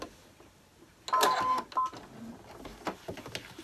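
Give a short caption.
Electric sewing machine running steadily, sewing a long straight gathering stitch at its longest stitch length.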